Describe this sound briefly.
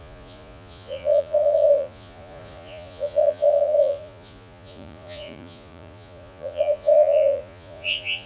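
Spotted dove cooing.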